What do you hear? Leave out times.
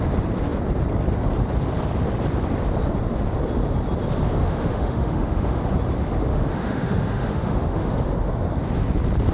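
Wind rushing over the microphone of a camera mounted outside a moving car, mixed with steady road and tyre noise from driving on broken asphalt.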